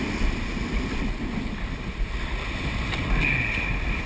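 Water rushing and hissing along the hull of a sailing yacht moving fast through the sea, with wind rumbling on the microphone.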